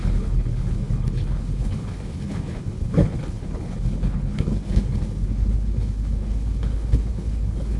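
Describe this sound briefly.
Vehicle engine running low and steady, heard from inside the cabin while crawling over a rough dirt trail, with a few knocks and rattles from the bumps.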